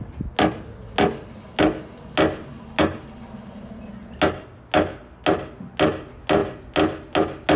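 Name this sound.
dent repair rod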